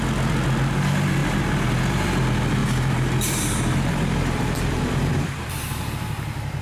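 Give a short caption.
Six-wheel dump truck's diesel engine running as the truck pulls forward after tipping its load.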